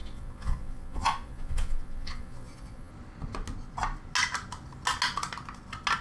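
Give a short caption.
Hockey trading cards and torn foil pack wrappers being handled: scattered sharp clicks and short rustles as cards are pulled and sorted.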